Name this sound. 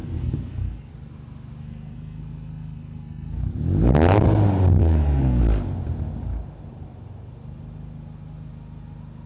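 car exhaust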